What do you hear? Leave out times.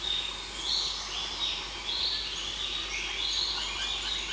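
Many birds calling at once: a dense chorus of short, high chirps and whistles, some falling in pitch, going on without a break.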